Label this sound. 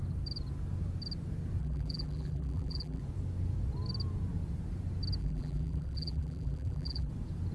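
animal call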